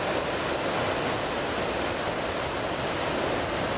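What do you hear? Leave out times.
A river in flood pouring through a rocky gorge as whitewater and a waterfall: a steady rushing roar of churning water that does not let up.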